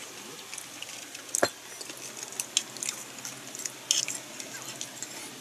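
A person eating: quiet chewing with scattered light clicks and taps of chopsticks and tableware, one sharper click about one and a half seconds in.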